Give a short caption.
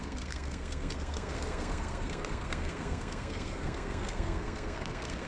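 Electric scooter ride along city streets: heavy wind and road rumble on the scooter-mounted microphone.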